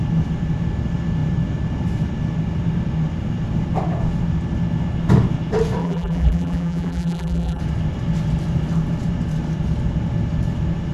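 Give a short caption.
A steady low mechanical hum.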